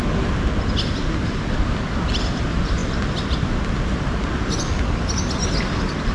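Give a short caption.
Steady low outdoor rumble with scattered short, high chirps of small birds.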